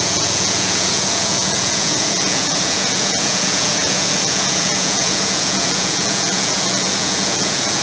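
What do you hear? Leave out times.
Electric sweep auger running inside a steel grain silo, a steady hum under an even hiss as the grain is drawn down into it.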